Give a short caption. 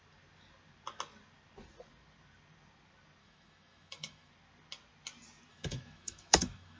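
Irregular clicks and taps of a computer keyboard and mouse, coming singly or in quick small clusters.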